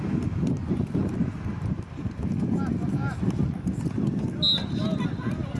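Low rumble of wind buffeting the microphone, with faint voices of spectators and players, and a short high whistle blast about three-quarters of the way through, just before a kickoff.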